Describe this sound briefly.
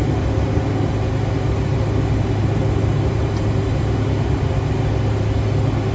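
Steady cabin noise inside an Embraer E190 jetliner in flight: a deep, unbroken rumble of engines and airflow with a faint even hum above it.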